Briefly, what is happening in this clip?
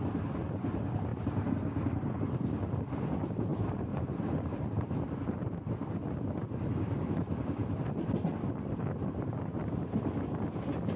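Falaknuma Express passenger train running along the line, heard on board: a steady rumble and rattle of the coach on the rails.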